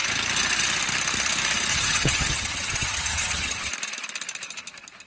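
Reciprocating saw running a DIY vibration test rig, rapidly shaking a steel jig of two flange bushings clamped by a 3/8-16 bolt with a nylon lock nut and split lock washer. It makes a fast, even rattling buzz with one short click a little past two seconds in, then fades away over the last couple of seconds.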